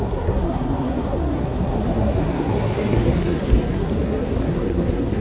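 Strong storm wind buffeting the microphone over the rush of surf from hurricane-driven waves, with a brief swell of hiss near the middle and one sharp gust thump about three and a half seconds in.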